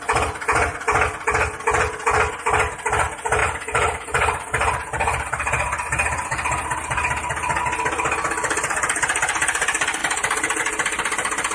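Tractor engine chugging in regular beats, about two to three a second, then settling into a steady, even run about five and a half seconds in. It cuts off suddenly just before the end.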